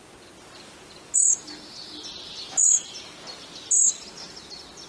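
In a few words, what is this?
pied flycatcher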